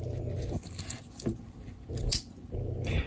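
Small pen blade of a vintage Victorinox Ranger Swiss Army knife folding shut with one sharp snap of its backspring, nearly two and a half seconds in. Light clicks and handling rustle of the knife come before it.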